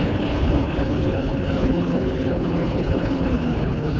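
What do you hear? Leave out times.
Claas Torion 1511 wheel loader's diesel engine working under load while climbing a silage pit.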